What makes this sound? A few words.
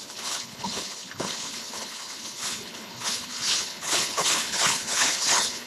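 broom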